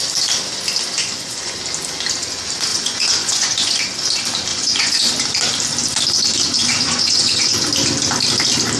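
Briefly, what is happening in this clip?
Batter-coated prawns deep-frying in hot oil in a kadai.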